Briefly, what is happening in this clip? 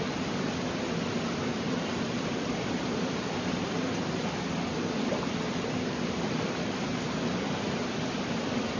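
Steady rain falling on wet stone paving, rocks and foliage: an even hiss.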